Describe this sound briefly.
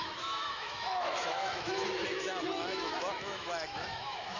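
Basketball game on a hardwood court: the ball bouncing as it is dribbled, and many short squeaks of sneakers on the floor as players cut and stop, over the murmur of a gym with voices.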